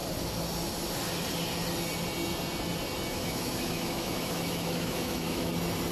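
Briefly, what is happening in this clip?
Tokyo Metro Ginza Line subway train moving along an underground platform: a steady electric motor whine over wheel-on-rail rumble.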